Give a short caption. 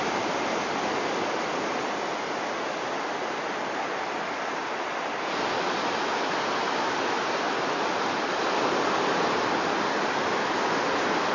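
Ocean surf washing onto a beach.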